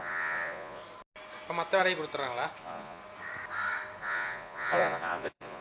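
Crows cawing several times in short calls, with a person's voice heard among them; the sound cuts out briefly twice.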